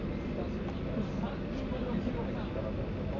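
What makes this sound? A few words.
voices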